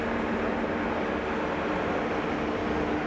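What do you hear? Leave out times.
Diesel train running steadily: a GWR HST with its Class 43 power car moving past the platform, giving a steady engine drone with low humming tones and rail noise.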